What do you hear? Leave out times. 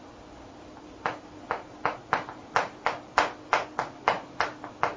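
Chalk writing on a blackboard.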